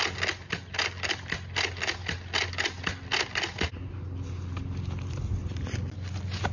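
A rapid run of about fourteen sharp, shot-like cracks, roughly four a second, which stops about four seconds in, leaving only a low background hum.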